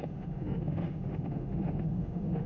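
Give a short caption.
Car engine and road noise heard from inside the cabin while driving at road speed, a steady drone with a low rumble.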